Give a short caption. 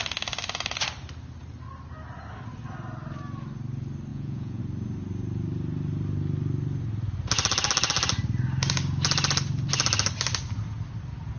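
BB guns (airsoft guns) firing rapid full-auto bursts.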